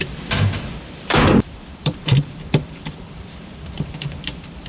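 A ratchet wrench being worked on a drain plug: irregular metallic clicks and knocks, with one louder clunk about one and a half seconds in.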